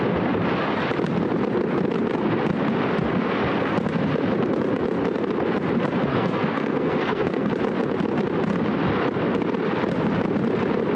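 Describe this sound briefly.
Professional fireworks display: a dense, continuous barrage of aerial shells bursting and crackling.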